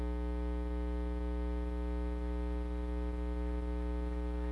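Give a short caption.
Steady electrical mains hum with a stack of overtones, unchanging in pitch and level, with nothing else standing out.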